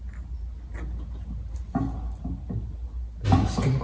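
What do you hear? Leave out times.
Rustling of juniper foliage and small clicks and knocks as the bonsai's branches are bent and positioned by hand, over a steady low hum.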